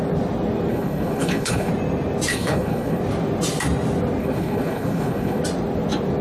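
Automated conveyor boat loader running: a steady mechanical hum broken by sharp clicks and clacks of its mechanism, three loud ones in the first four seconds and two fainter ones later.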